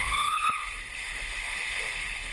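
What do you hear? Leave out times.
Water sloshing and splashing around inside a rolling Zorb ball, heard from inside the ball as it tumbles downhill.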